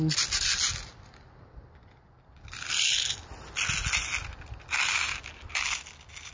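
Footsteps crunching through dry fallen leaves, five or six steps about a second apart.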